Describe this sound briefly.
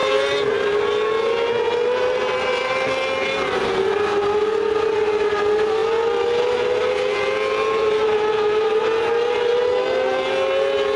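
Several mini sprint race cars lapping a dirt oval at full throttle.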